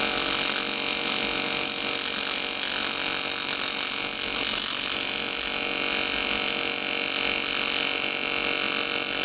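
AC TIG welding arc on cast aluminum from an Everlast PowerTIG 200 DV: a steady, even buzz that starts abruptly as the arc strikes and cuts off near the end.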